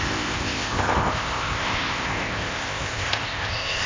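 Low steady rumble of a freight train's two GE B23-7 diesel locomotives, under a rushing hiss of wind on the microphone. A faint set of high steady tones stops with a sharp click at the start and comes back with another click about three seconds in.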